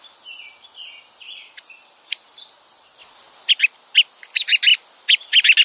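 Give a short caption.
Small songbirds chirping and calling, with rapid trills breaking in several times.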